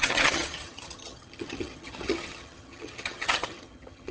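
Plastic snack wrapper of a bag of milk chocolate candies crinkling and rustling as it is worked at and pulled open by hand, with a few sharper crackles, the loudest near the end.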